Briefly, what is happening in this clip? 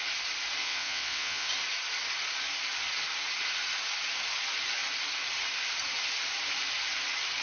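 Turkey involtini sizzling steadily in a frying pan of sauce, with a few sharp pops and spatters.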